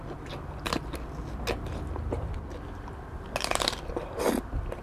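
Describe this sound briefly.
Crispy lechon belly roll being bitten and chewed close to the microphone.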